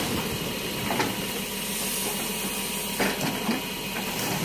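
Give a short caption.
JCB backhoe loader's diesel engine running steadily while it loads broken stone into a tipper truck.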